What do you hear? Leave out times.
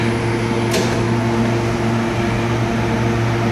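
Steady machine hum of a load bank test rig running an inverter under load: cooling fans whirring over an even electrical hum with several steady tones.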